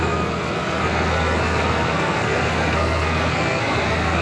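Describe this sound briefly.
Caterpillar 3512 V12 marine diesel engine running steadily, heard up close in the engine room.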